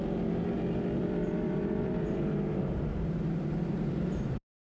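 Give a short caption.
Subaru WRX STI's turbocharged flat-four engine pulling hard under acceleration, heard from inside the cabin: the engine note climbs in pitch and drops back at each gear shift.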